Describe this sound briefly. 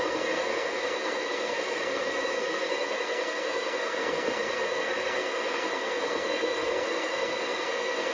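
Helicopter turbine engine and rotor running steadily in flight, heard from inside the cabin: a constant whine of several high tones over a dense rushing hiss.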